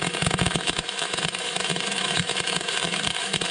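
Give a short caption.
Wire-feed welding arc from a Migmax 215 running .035 dual-shield (gas-shielded flux-core) wire on steel.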